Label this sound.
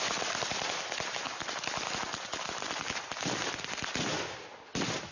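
firecracker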